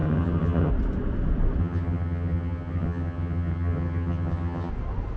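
Running noise of the Nankai rapi:t (50000 series) electric train heard from inside the cabin at speed: a steady low rumble of wheels on rails.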